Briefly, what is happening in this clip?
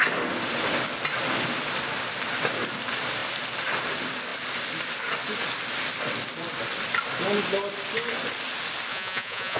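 Food frying in hot oil in a large pilaf cauldron.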